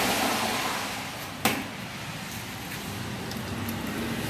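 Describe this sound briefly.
Steady vehicle-like rumble.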